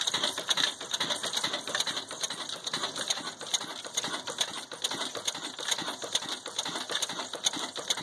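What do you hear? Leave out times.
Old Ruston Hornsby horizontal diesel engine running at a steady speed, its flywheel turning and flat belt drive working. The sound is an even mechanical clatter of ticks.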